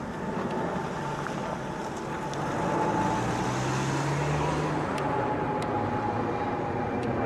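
Airbus A380 jet engines passing low overhead on approach: a steady jet rumble with a whine that drifts slightly lower in pitch, growing louder about halfway through.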